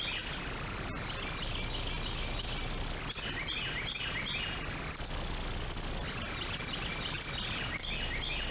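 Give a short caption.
Woodland ambience.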